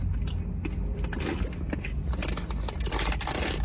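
Soft chewing of a gummy candy, then a plastic snack bag crinkling in a quick run of crackles over the last second or so, over a low steady hum.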